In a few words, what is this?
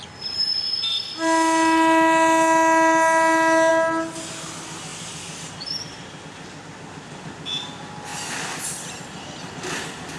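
train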